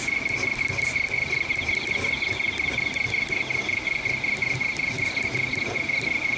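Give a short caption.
Crickets chirping in a steady, high, rapidly pulsing trill.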